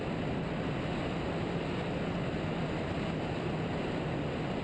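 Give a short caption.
Rushing airflow of hang-glider flight buffeting the microphone.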